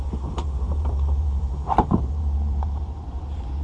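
Steady low rumble, with a few light knocks about half a second and two seconds in as hands handle the plastic kayak.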